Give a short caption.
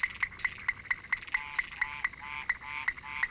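Sooty grass frog (Leptodactylus melanonotus) calling at close range.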